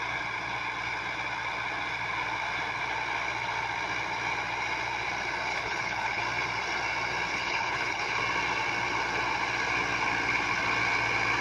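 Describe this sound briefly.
Sonalika Tiger DI 60 tractor's diesel engine running steadily under load while pulling an 8-foot rotavator through the soil. It grows steadily louder as the tractor approaches.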